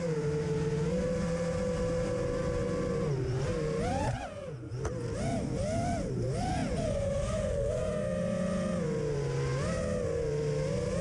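FPV quadcopter's electric motors and propellers heard from its onboard camera: a loud steady whine that dips about four seconds in, then swoops up and down in pitch with the throttle for a few seconds before settling again.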